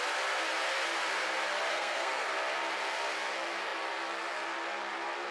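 Two-wheel-drive pulling tractor's engine running flat out at steady high revs while it drags a weight-transfer sled down the track, loud throughout.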